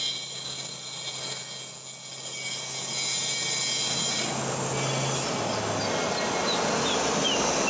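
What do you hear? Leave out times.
Aluminium profile CNC machining center machining an aluminium extrusion, its spindle running with a steady hum and high whine.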